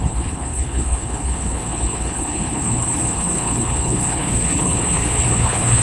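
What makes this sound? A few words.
bus engine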